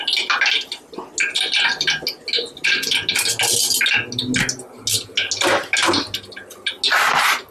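Hot frying oil in a saucepan crackling and popping irregularly, the last of the moisture from the fried shrimp bubbling off, with one louder burst of hiss near the end.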